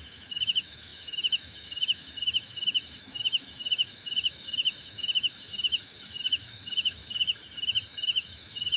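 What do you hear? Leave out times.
Night chorus of crickets and other insects.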